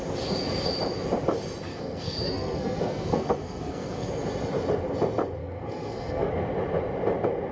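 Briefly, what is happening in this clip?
Interior running sound of a JR West 321 series electric train, taken in the motor car with Toshiba traction equipment.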